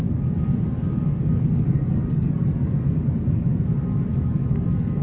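Steady low rumble of engines and rushing airflow inside the cabin of an Airbus A330-300 with Rolls-Royce Trent 772B engines, descending on approach with the flaps extended, with faint steady whining tones above the rumble.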